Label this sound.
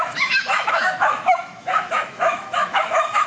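dog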